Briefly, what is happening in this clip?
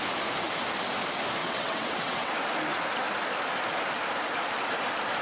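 Waterfall water rushing over wide rock slabs into a pool: a loud, steady rush.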